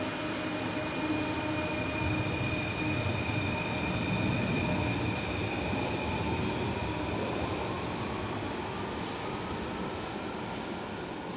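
Paris Métro MF01 train pulling out of the station and accelerating into the tunnel. Its running gear rumbles while the traction motors' whine rises steadily in pitch, and the sound slowly fades as the train draws away.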